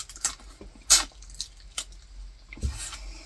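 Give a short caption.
Close-miked eating: chewing a boiled crawfish tail, with soft wet mouth smacks and scattered sharp clicks.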